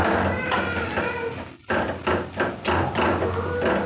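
Wooden spatula scraping and knocking against an aluminium kadhai while stirring potato and cauliflower sabzi, a sharp knock at the start, then a quick series of taps and scrapes about two seconds in. A faint steady tone sits in the background.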